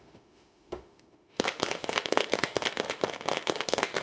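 Stainless steel cobbler cocktail shaker being shaken hard with a single ice sphere inside: fast, dense rattling and knocking that starts about a second in. Before that, a couple of single knocks as the shaker is handled.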